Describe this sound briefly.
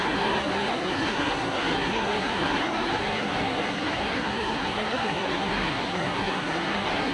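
Shallow, fast mountain stream rushing over rocks and rapids.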